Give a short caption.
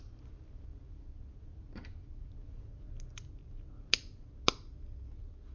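Plastic LEGO pieces clicking as they are handled and pressed together: about seven sharp, scattered clicks.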